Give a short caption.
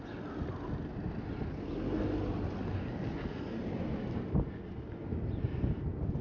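Wind blowing across the microphone while riding a bicycle.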